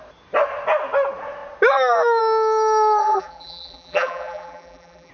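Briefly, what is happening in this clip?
A person imitating a dog with their own voice: a quick run of short barks.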